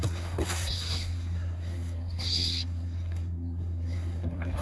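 Steady low wind rumble on the microphone, with two sharp knocks about half a second and half a second in and a couple of brief hissing rustles.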